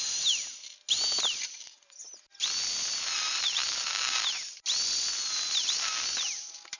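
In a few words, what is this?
angle grinder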